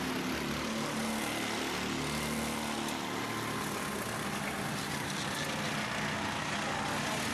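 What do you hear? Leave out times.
Several rental go-kart engines running at race speed as karts pass, their overlapping notes rising and falling in pitch under a steady drone.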